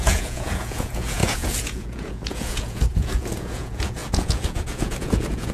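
Corrugated cardboard case handled by hand: flaps and cardboard boxes rubbing and scraping against each other, with scattered light knocks and taps.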